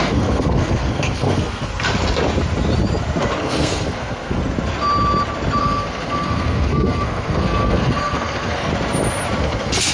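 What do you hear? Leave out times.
Heil garbage truck with an automated cart arm: clattering knocks and bangs as a cart is dumped and set back down, over a running diesel engine.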